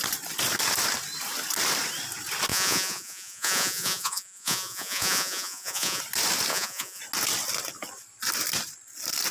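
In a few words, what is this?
chopping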